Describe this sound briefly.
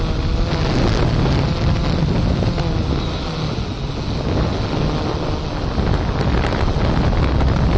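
Strong wind buffeting the microphone in a loud, continuous rush, over the low hum of a quadcopter drone's motors and propellers.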